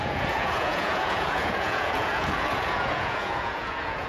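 Football stadium crowd: many spectators' voices at once in a steady murmur of chatter and shouting.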